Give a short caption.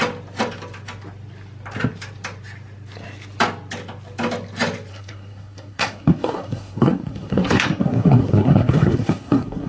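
Screwdriver work and handling of the front USB/audio port module inside a steel PC case.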